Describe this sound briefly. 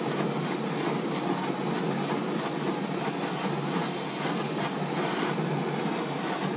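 Gas torch flame hissing steadily as it heats steel tubing for bending.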